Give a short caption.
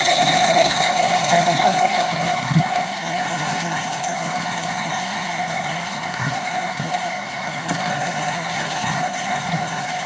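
Juki domestic sewing machine running steadily while free-motion quilting a quilt.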